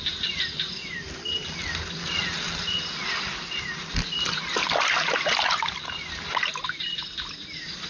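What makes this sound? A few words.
animal call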